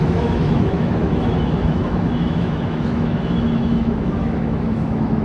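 Steady road traffic noise from vehicles on the highway overpass and the nearby street, with a faint hum that comes and goes.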